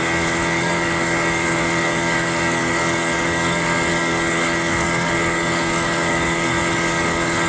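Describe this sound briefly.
Yamaha Enduro 40 hp two-stroke outboard motor running steadily at high speed, driving the boat along.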